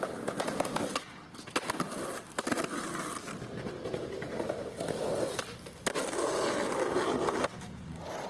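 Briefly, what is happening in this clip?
Skateboard wheels rolling over asphalt and concrete, a steady rough rumble, broken by sharp clacks of the board hitting the ground.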